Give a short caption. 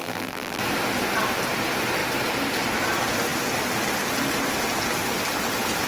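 Heavy rain falling steadily, a dense even hiss of drops on trees and foliage.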